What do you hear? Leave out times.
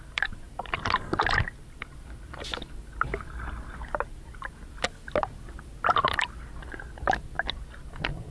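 Water sounds on a diver's camera: scattered sharp clicks and crackles.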